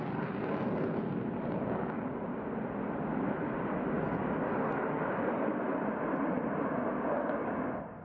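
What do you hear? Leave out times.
Avro Vulcan XH558's four Rolls-Royce Olympus turbojets roaring in a display flypast, loud and steady, with whining tones that slide slowly in pitch through the roar.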